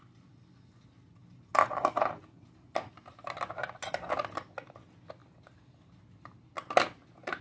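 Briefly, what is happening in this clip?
Small plastic travel alarm clock and its hinged plastic flip case being handled: irregular clicks, knocks and rattles in a few clusters as the clock is pressed into the case and tipped upright.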